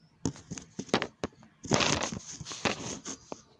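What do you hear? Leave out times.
Handling noise from a phone being picked up and moved: a run of sharp clicks and knocks.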